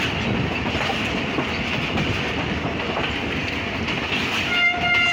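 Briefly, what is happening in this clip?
Passenger coach wheels rolling and clicking over rail joints, heard from the open coach door. The train's HGMU-30 diesel locomotive sounds three short horn blasts.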